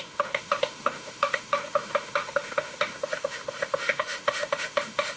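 Steel palette knife rubbed and pressed over a paper sticker to set it in cold wax medium on a collage board, giving a run of quick light clicks, about four or five a second.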